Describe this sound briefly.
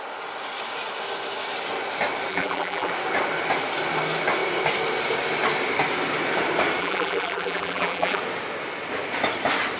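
Freight train hauled by two Siemens Vectron electric locomotives passing.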